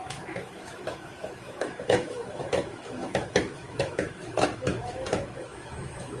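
Small blade scraping across the solder balls on an IC reballing stencil to level them, heard as a string of short, faint scratchy clicks at an irregular pace, about two a second, busiest in the middle.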